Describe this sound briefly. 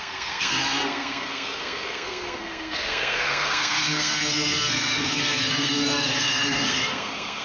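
Angle grinder grinding sheet steel, a steady whine over a gritty hiss.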